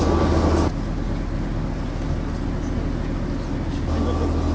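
A tour boat's engine running steadily with a low hum. About a second in the sound cuts to a quieter, rougher rumble, and the steady hum comes back near the end.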